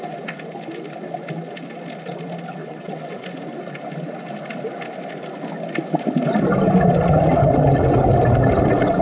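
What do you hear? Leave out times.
Underwater ambience.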